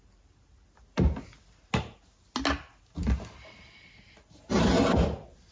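Handling noise from a Husqvarna 61 chainsaw being moved about on a wooden workbench: a few short knocks, then a longer, louder scraping shuffle about five seconds in.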